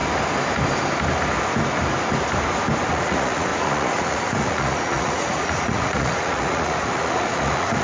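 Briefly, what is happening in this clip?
Seoul Subway Line 2 train running into a station and braking to a stop.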